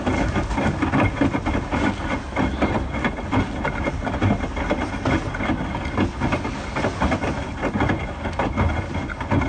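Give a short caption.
Hotpoint WMFUG 942 front-loading washing machine drum turning, sloshing and splashing a load of towels through the wash water over a faint motor whine.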